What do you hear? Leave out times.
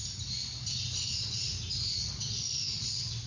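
Birds chirping in repeated short, high trills, over a steady low rumble.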